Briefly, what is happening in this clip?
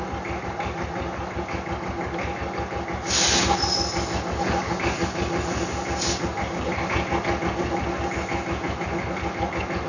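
An engine idling steadily in the background, an even pulsing beat.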